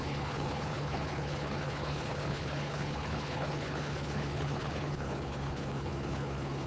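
Steady low mechanical hum made of several even tones under a constant hiss, with no sudden blast; the hum drops slightly a little after five seconds in.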